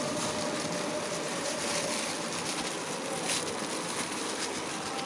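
Thin clear plastic bag rustling and crinkling as it is pulled down over a head and gathered closed at the neck, over a steady hiss.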